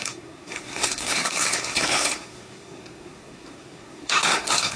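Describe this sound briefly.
Clear plastic bag crinkling and rustling in irregular bursts as it is handled and emptied, with a few sharp clicks of plastic toy pieces.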